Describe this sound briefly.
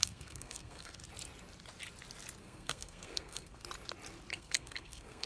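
Hands pressing and smoothing wet clay into a lining for a hole in the ground, heard close.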